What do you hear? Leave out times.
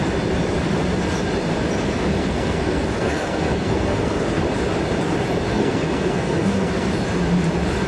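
Freight train of BCNA covered wagons rolling past close by, a steady rumble of wheels on the rails.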